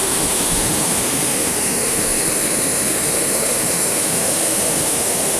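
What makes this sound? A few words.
waterfall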